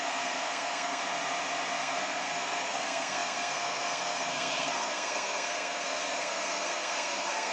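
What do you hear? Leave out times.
CNC milling machine spindle driving an end mill through a round metal workpiece under flood coolant, with a constant whine and a steady hiss of cutting.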